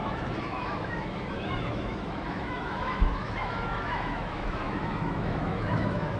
You can hear children playing in a nearby school, birdcall, footsteps, the drone of an aeroplane, and cars.
Recorded on a staircase in the Centre International de Valbonne.
Recorded with a ZOOM H1